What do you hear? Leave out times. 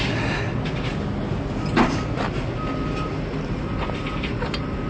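Heavy diesel engine idling steadily.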